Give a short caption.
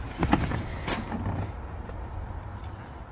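A few light clicks and handling noises from a small plastic SRS wiring connector being worked in the fingers, over a low steady background rumble.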